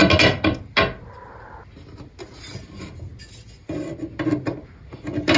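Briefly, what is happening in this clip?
Handling noise of a wooden tool handle and a rusty iron blade on a wooden workbench.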